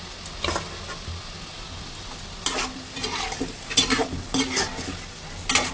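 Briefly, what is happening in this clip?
Jaggery-and-wheat-flour dough balls deep-frying in hot oil in a kadhai, with a steady sizzle.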